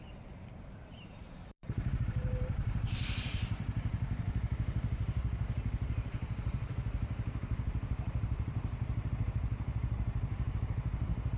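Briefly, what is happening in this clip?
Wind buffeting a phone's microphone.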